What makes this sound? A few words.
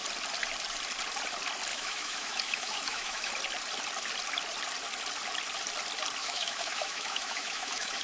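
waterfall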